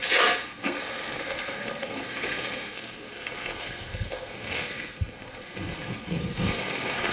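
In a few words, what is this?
hand tools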